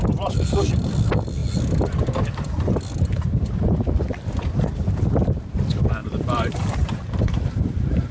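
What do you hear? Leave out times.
A fishing reel being wound in spells, with a mechanical whirring and clicking, as the rod is pumped against a large hooked fish. Knocks from the rod and gear come throughout.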